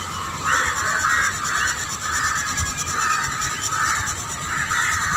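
Coloured pencil scratching on paper, shading back and forth in quick short strokes that come in spurts. Faint.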